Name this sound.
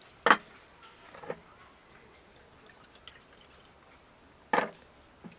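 knock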